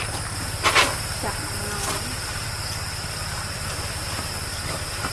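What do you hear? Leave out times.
Steady high-pitched chorus of insects.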